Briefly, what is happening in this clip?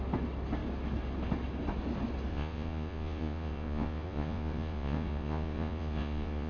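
East Coast passenger coaches rolling slowly past a station platform, a steady rumble with wheels clicking over rail joints and pointwork throughout.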